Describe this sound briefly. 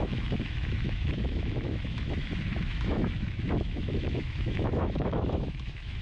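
Wind buffeting the microphone.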